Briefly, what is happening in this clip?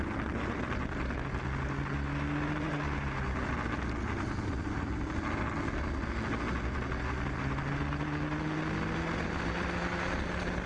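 Onboard sound of a Raket 120 two-stroke kart engine racing on a wet track.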